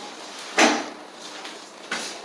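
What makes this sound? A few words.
knocks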